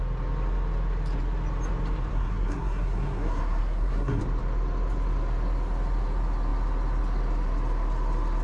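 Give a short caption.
DT-75 crawler tractor's diesel engine running steadily under load as its bulldozer blade pushes soil, heard from inside the cab.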